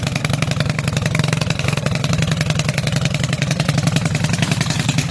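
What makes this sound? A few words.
mini bike engine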